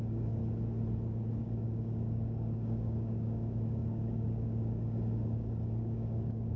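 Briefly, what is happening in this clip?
Steady cabin drone of a Pilatus PC-12 in cruise, its single Pratt & Whitney PT6A turboprop and propeller running evenly, heard from inside the passenger cabin.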